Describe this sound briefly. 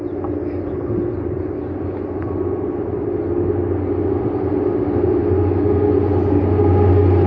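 Diesel locomotive engines droning as a train approaches on the line.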